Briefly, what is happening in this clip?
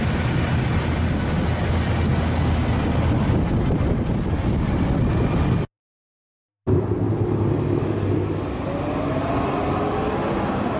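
Classic American muscle cars' engines and exhausts running as the cars drive slowly past one after another.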